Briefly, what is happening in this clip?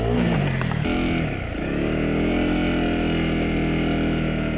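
Honda CRF250 Rally's single-cylinder four-stroke engine running under load while riding through sand, its revs rising and falling with the throttle.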